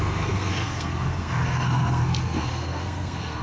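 Loaded dump truck's diesel engine running steadily at low speed as the truck moves slowly away.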